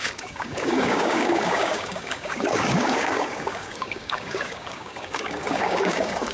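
Water rushing and splashing around a kayak moving through a riffle on a river, rising and falling in swells, with a few light knocks.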